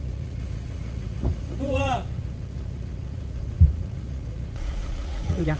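Car running, a steady low rumble heard from inside the cabin, with a single sharp low thump just before four seconds in.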